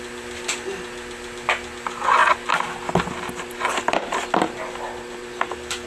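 Handling noise: scattered knocks, clicks and rustles as the recording phone is picked up and moved, over a steady low electrical hum.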